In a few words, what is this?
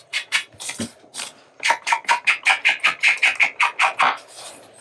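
ink blending tool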